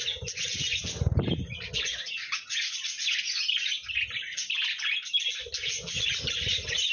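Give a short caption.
A flock of budgerigars chattering and warbling continuously, with wings fluttering now and then.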